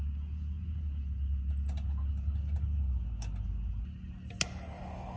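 A few light clicks and taps, with one sharper click about four seconds in, over a low steady rumble.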